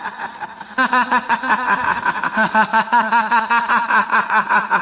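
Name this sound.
laughter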